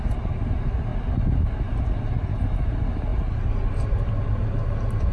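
Steady low rumble of a car heard from inside its cabin, with a few faint clicks.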